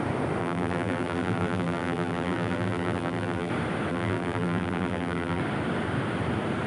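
Whitewater mountain river rushing over boulders: a steady, loud wash of water noise that stays even throughout.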